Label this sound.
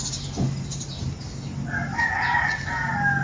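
rooster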